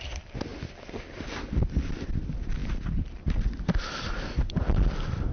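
Wind buffeting an outdoor microphone: a gusty low rumble with crackles that gets louder about one and a half seconds in.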